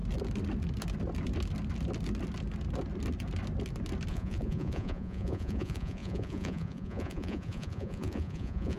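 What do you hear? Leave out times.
Heavy rain falling on a moving car, dense with raindrop ticks, over a steady low rumble from the car and its tyres on the wet road.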